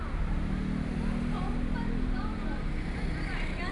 Hsinchu City - Intersection Traffic Noise
Intersection, Traffic Noise, Binaural recordings